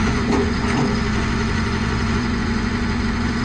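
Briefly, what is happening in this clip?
Caterpillar 420D backhoe loader's diesel engine running steadily while the backhoe arm and bucket are worked, with a few short knocks along the way.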